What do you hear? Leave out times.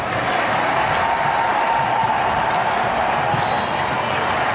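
Live court sound of an NBA game: a basketball dribbled on the hardwood and players' voices over a steady arena murmur.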